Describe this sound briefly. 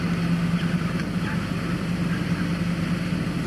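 A motor vehicle engine idling in the background, a steady low hum.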